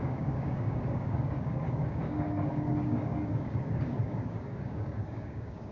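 A train passing close by: a steady low rumble that fades away toward the end, with a brief steady tone about two and a half seconds in.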